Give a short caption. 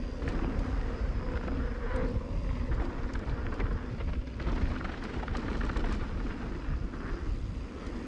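Wind buffeting an action-camera microphone and mountain-bike tyres rolling fast over a gravel trail, with scattered knocks and rattles from bumps.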